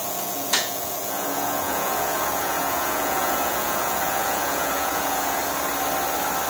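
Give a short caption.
Milling machine cutting a cast iron block: a steady machining run with a constant mid-pitched tone.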